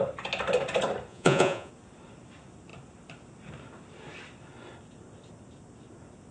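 A paintbrush clinking and rattling against a hard container, as when a watercolour brush is rinsed or loaded between colours. There is about a second of quick clatter, then one sharp tap about one and a half seconds in, then a few faint light taps.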